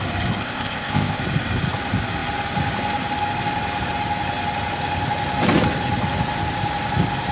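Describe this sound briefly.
A small vehicle's engine running steadily while travelling.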